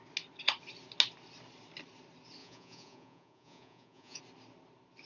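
Tarot cards being slid apart and shifted through the hands, giving faint, irregular soft clicks and rustles of card on card.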